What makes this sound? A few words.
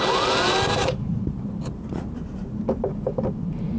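cordless drill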